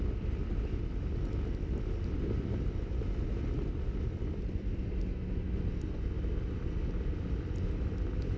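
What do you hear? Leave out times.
Honda CB Twister's single-cylinder engine running while riding at road speed, largely buried under steady wind rush on the camera's microphone.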